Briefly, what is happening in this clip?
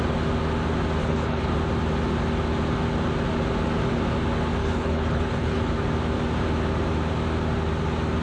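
Single-engine Cessna's piston engine and propeller running steadily, a constant low drone heard from inside the cockpit.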